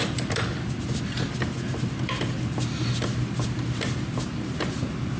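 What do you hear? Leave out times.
Scattered light clicks and knocks as a heavy solid-rubber forklift drive wheel is walked forward on a jack toward its hub, over a steady low hum.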